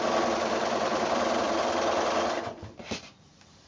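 Electric sewing machine stitching a patchwork seam at a steady speed for about three seconds, then stopping, followed by two short clicks.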